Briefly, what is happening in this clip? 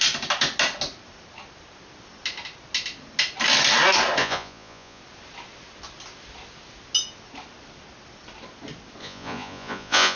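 Red floor-standing wine corker worked by hand: clusters of sharp metal clicks and rattles from its lever and jaws.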